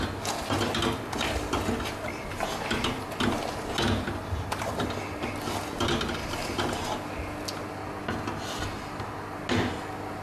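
A flexible spatula stirring and scraping risen yeast batter in a stainless steel mixer bowl, knocking the air out of it, with irregular clicks and knocks of the spatula against the metal. The loudest knocks come about three and a half seconds in and just before the end.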